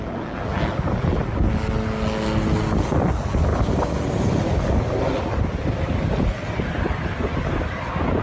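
Firefighting helicopter flying overhead, its rotor noise mixed with heavy wind buffeting on the microphone. A brief steady tone sounds about one and a half seconds in.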